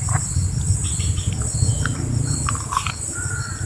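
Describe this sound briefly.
Insects calling from the vegetation around a pond: a steady high buzz with a quick, evenly repeating chirp over it. A few short chirps and clicks come and go, over a low rumble.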